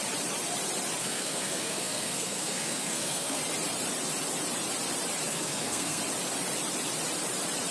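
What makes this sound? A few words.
water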